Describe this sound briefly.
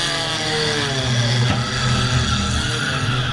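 Race car engines running hard on a short oval track, with several engines rising and falling in pitch as the cars accelerate and lift. It is heard from an engineless car being towed on a chain behind the car that pulls it, so the engines are those of the tow car ahead and the cars around it.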